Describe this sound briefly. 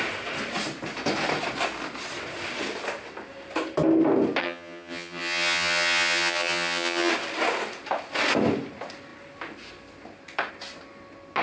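Handling noise of unpacking a floorstanding speaker: polystyrene foam packing and a plastic bag scraping and rustling as they are pulled off.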